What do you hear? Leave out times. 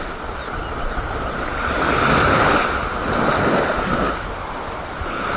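Sea surf breaking and washing up a sandy beach.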